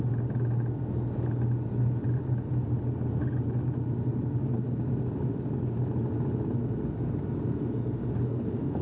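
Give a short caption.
ATR 72-600's Pratt & Whitney PW127M turboprop at takeoff power during the takeoff roll, heard from a cabin seat beside the propeller: a loud, steady low propeller drone over runway rumble.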